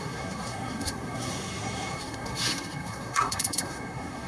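Ratchet wrench tightening a bolt under a car: one sharp metallic clink about three and a half seconds in, followed by a few quick ratchet clicks.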